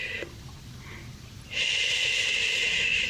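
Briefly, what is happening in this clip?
Close-miked ASMR mouth sounds.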